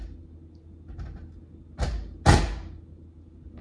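Whole cucumbers being set down onto a pile on a kitchen scale: two sharp knocks about half a second apart, two seconds in, with a few faint knocks before them.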